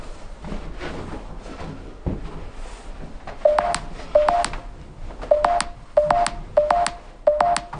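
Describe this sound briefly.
Staircase treads creaking under footsteps going down the stairs.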